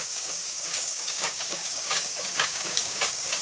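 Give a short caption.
Small vintage steam locomotive drifting in slowly.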